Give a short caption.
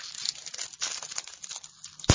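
Plastic shrink wrap being picked at and peeled off a plastic Blu-ray case.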